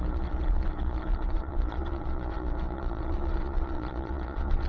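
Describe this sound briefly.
Steady, loud wind rumble on the microphone with tyre and road noise from a Hiboy S2 Pro electric scooter riding over wet asphalt.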